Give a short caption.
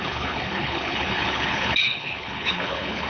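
Small sausages sizzling in an aluminium wok, frying in their own rendered fat with no oil added as they start to caramelize.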